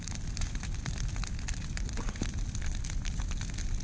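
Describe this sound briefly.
Brush pile of dry tree limbs burning, with a constant scatter of sharp crackles and pops from the burning twigs.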